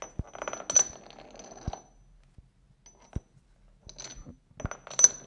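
Steel cap screws clinking and rattling against a machined steel block, the hardest knocks giving a high metallic ping. The sounds come in two bursts, about a second in and again near the end.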